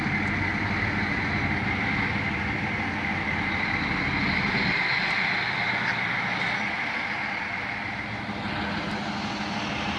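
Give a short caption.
Diesel engine of a Freightliner propane delivery truck idling steadily.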